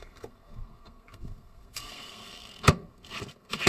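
Cordless drill-driver running in short bursts as it drives a screw into a freshly drilled hole in a trailer floor, with scattered clicks and knocks and one sharp knock about halfway through.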